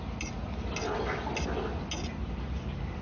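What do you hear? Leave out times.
A metal fork clinking against a ceramic bowl while stirring cubes of mushroom through beaten egg.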